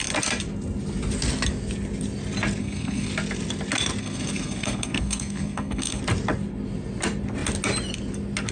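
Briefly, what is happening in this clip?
Hand socket ratchet clicking in short irregular runs as a bolt is turned, with occasional clinks of steel tools.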